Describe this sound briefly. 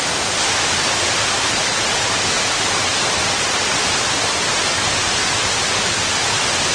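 Steady rush of a tall waterfall, about 50 metres high, falling water making an even, unbroken noise.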